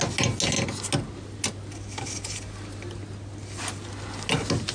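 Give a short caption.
Scattered small metallic clicks and knocks of a wrench and feeler gauge being worked at the exhaust rocker arm of a stopped air-cooled 250 cc ATV engine during a valve clearance adjustment.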